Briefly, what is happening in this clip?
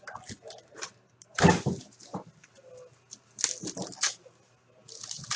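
Hands opening a 2017-18 Upper Deck Ice hockey card box and tearing open a foil pack: irregular crinkling, rustling and small clicks of wrapper and cards being handled.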